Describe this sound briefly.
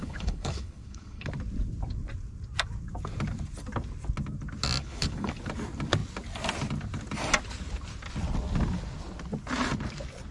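Water sloshing along the wooden hull of a small sailing dinghy under way, with a low wind rumble on the microphone. Scattered clicks and knocks come from the lines and cleats being handled.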